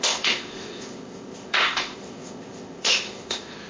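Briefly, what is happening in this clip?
Hands slapping and patting raw ground-beef meatloaf mixture into a rough square: about eight short, sharp slaps at irregular intervals.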